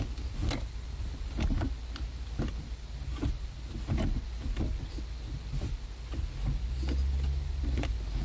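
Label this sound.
gear lever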